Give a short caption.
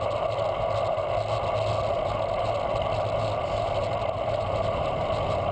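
Steady rush of wind and tyre noise from a bicycle rolling along a paved path, picked up by a handlebar-mounted camera.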